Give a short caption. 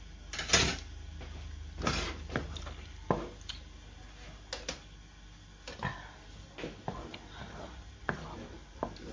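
Wooden spatula scraping and knocking against a nonstick frying pan while stirring thick, sticky purple yam paste (ube halaya). It makes irregular knocks and scrapes.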